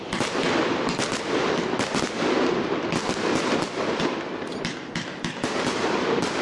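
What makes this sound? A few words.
firework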